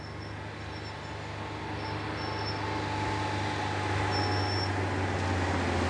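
A small police car's engine and tyres on the road as it approaches, a steady low engine hum and tyre rush growing louder.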